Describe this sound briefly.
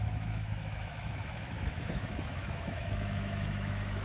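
Yanmar compact tractor's diesel engine running at low speed as the tractor creeps through a course, its pitch shifting a couple of times with throttle changes and growing louder as it comes closer.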